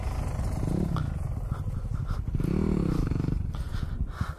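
Yamaha WR250F dirt bike's single-cylinder four-stroke engine revving up and back down twice at low speed, then dropping to a steady pulsing idle near the end.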